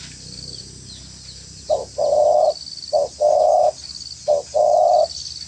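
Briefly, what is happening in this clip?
Spotted dove cooing.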